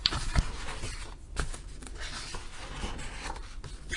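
Pages of a large hardcover art book being turned by hand: paper rustling and sliding, with a few short taps as the pages settle.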